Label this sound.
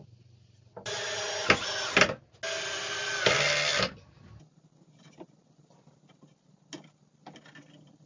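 cordless drill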